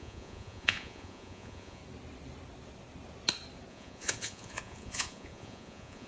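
A single sharp tap about half a second in, then another tap and a quick run of small crisp cracks: a raw egg's shell being cracked against a glass bowl and broken open.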